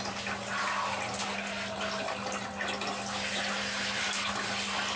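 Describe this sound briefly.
Water spraying from a handheld shower hose and splashing onto clothing and the floor.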